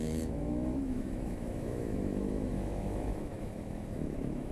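Motorcycle engine running under the rider in traffic, its pitch dipping about a second in and then rising and falling with the throttle.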